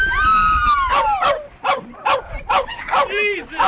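A person's long scream falling in pitch, then a French bulldog barking over and over in short, quick barks.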